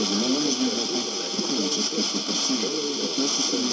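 A distant FM station received on a hi-fi tuner at 102.5 MHz: a voice talking, muffled and thin, under constant heavy hiss. The weak, noisy reception is that of a far-off transmitter carried in by tropospheric ducting.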